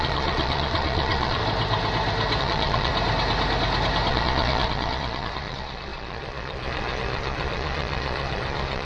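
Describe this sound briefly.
Wooden fishing boat's engine starting up.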